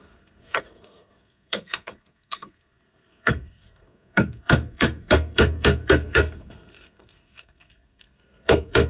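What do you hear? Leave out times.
Sharp metal taps on screwdrivers wedged behind the clutch front plate of a Denso 7SB16C car AC compressor, driving them in to pry the plate off its shaft. The taps come in three quick runs of several strikes each, with scattered single taps between.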